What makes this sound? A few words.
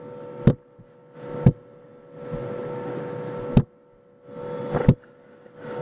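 computer mouse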